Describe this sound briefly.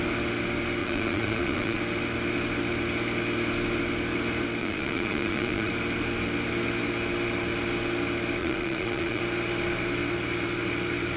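Single-engine light aircraft's piston engine and propeller running steadily in flight, a continuous drone with steady tones, mixed with wind rushing past a wing-mounted camera.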